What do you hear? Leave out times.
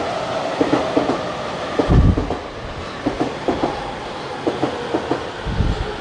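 JR E231-500 series electric commuter train pulling into the platform and slowing: its wheels clack over the rail joints while a faint motor whine slowly falls in pitch.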